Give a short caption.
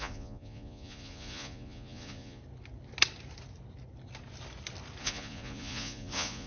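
Withered vines being cut and pulled from a trellis: dry stems and leaves rustling and tearing, with scattered sharp snips of hand pruning shears.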